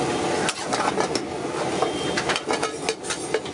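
Steel ladle clanking and scraping against an iron kadai as rice is stir-fried. The sharp metal clanks come in quick runs and grow more frequent through the second half.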